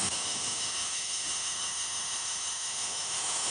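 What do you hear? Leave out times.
Tool-post grinder on a lathe grinding the steel bore of a drive-shaft yoke: a steady, high hiss of the abrasive wheel on metal, with a few sudden shifts in level.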